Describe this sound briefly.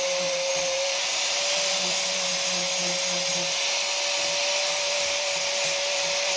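Angle grinder with a wire wheel switched on, spinning up and running at a steady high whine with rough scraping and rattling as it scours the rusty hatchet head.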